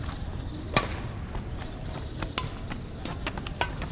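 Badminton rackets striking a shuttlecock in a rally: a series of sharp cracks, the loudest about a second in, with lighter taps between.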